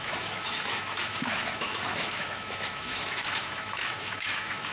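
Papers being handled at a microphone: light rustling with scattered small clicks and knocks, the loudest a sharp knock near the end, over a low steady room hum.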